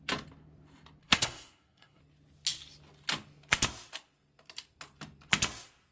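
Pneumatic brad nailer firing thin nails through a melamine strip into wooden concrete formboards: a string of sharp, irregular snaps, the loudest near one and a half, three and a half and five and a half seconds in. A low hum underneath stops about one and a half seconds in.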